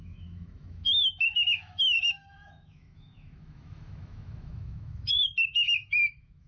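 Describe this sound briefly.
Orange-headed thrush singing in six loud bursts of quick, high notes.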